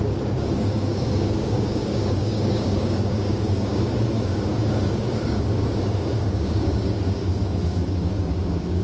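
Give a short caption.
Osaka Metro Sakaisuji Line subway car running, heard from inside the car: a steady rumble of wheels and running gear.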